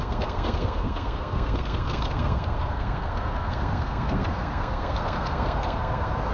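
Electric mountain bike with a Bafang BBS02 mid-drive ridden off-road: a steady rumble of wind and tyre noise with many quick rattles and clicks from the bike jolting over rough ground.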